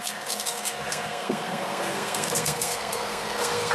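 Dry onion skins crackling and rustling as onions are peeled by hand, in scattered light crackles.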